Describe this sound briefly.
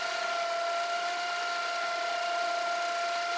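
Motor of a kayak launcher running steadily with a high gear whine as it moves the kayak's cradle along the rail track.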